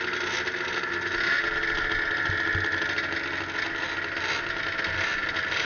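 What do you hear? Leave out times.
Several vintage liquid-cooled 440 two-stroke racing snowmobiles idling together.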